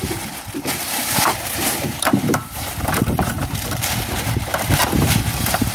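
Lumps of charcoal clattering and knocking together as they are tipped from a plastic bag into a metal grill box and shifted by hand, in many short irregular knocks.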